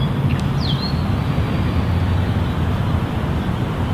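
Outdoor park ambience: a steady low background noise, with a couple of short, high bird chirps in the first second, one a quick downward glide.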